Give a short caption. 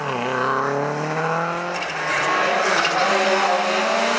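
Rally cars at full throttle, one after another: engines revving hard through the gears, the pitch climbing with each gear and dropping sharply at each shift or lift, over the noise of tyres on loose gravel.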